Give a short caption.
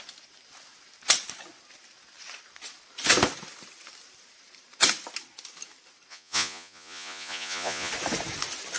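Machete chopping through a green bamboo stem.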